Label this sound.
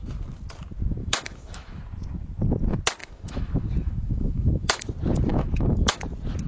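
handgun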